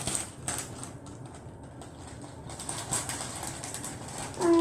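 Plastic bag of polystyrene foam beads crinkling, with the loose beads rattling inside in quick small clicks as the bag is handled and tipped to pour. It goes quieter for a stretch after the first second, then picks up again.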